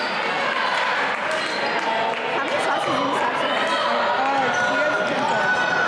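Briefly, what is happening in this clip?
Basketball game sound in a gym: a ball bouncing on the hardwood floor, sneakers squeaking, and indistinct voices of players and spectators echoing in the large hall.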